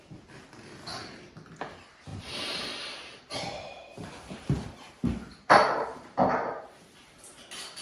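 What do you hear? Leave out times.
A wooden spoon stirring thick melted cheese fondue in a ceramic fondue pot: irregular scraping and squelching strokes.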